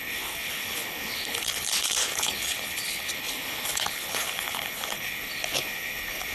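Cardstock pieces of a handmade paper book being handled and opened: a short burst of crackling paper rustle about one and a half seconds in, then a few lighter paper taps and crinkles.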